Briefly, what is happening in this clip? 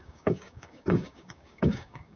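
Footsteps climbing wooden deck stairs.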